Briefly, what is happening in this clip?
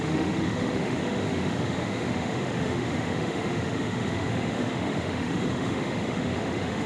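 Machinery running: a steady, even rumble with a faint high whine on top.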